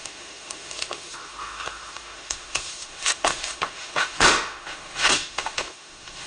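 A firecracker sealed in a half-filled plastic water bottle goes off with a bang about four seconds in, followed by a second sharp crack about a second later. Scattered small ticks and crackles come before the bang.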